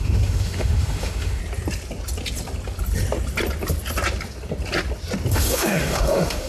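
Interior noise of a moving vehicle on a wet, snowy road: a steady low engine and road rumble with tyre hiss, and scattered rattles and clicks that grow busier and louder about five and a half seconds in.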